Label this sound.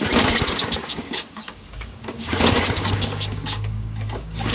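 lawn mower engine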